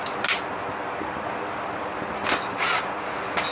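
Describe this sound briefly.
Scattered light clicks, taps and brief rustles from projector parts being handled on a workbench.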